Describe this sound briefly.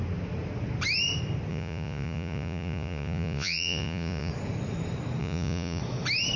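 Female domestic canary calling to males.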